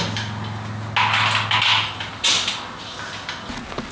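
A power tool being slid into a plywood cubby: short scrapes and a knock of the tool against the wood, over a steady low hum that fades out about two seconds in.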